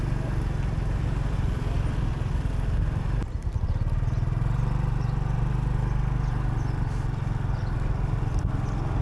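A vehicle engine running steadily, a low rumble, with a brief dip about three seconds in.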